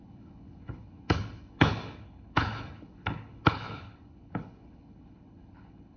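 Meat cleaver chopping raw meat on a thick round wooden chopping block: seven chops between about a half and four and a half seconds in, the middle ones loudest.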